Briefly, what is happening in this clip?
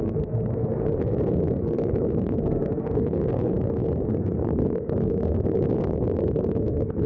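Storm wind buffeting the microphone on a fishing boat's deck at sea, a loud, steady rumble with no let-up, with a steady hum running underneath it.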